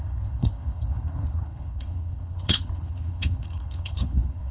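Scattered small clicks and taps of a hand tool and gloved fingers working the old rubber dust covers off a brake caliper, the sharpest click about two-thirds of the way through.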